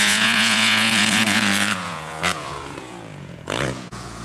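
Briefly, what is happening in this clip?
Motocross dirt bike engine revving hard and easing off again and again as it rides the track, its pitch rising and falling through the gears, loud when close and fainter when farther off.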